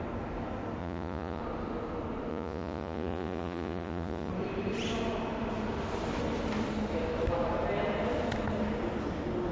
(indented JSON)
{
  "title": "Nossa Senhora do Pópulo, Portugal - Near the stairs",
  "date": "2014-03-03 17:07:00",
  "description": "Recorded with a ZoomH4N. Chatting, footsteps, doors, beeps.",
  "latitude": "39.40",
  "longitude": "-9.14",
  "timezone": "Europe/Lisbon"
}